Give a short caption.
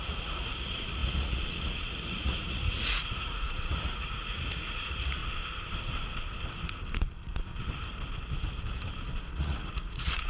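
Outboard motor of a bass boat running flat out, with heavy wind buffeting the microphone and the hull hissing through the water.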